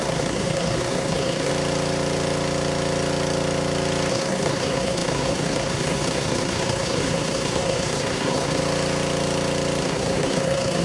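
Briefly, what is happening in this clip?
Pressure washer running steadily, its motor's even drone under the hiss of the spray.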